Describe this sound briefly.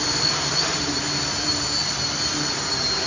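Multirotor drone's electric motors and propellers running through a short, low hop: a steady high-pitched whine over a wavering propeller hum.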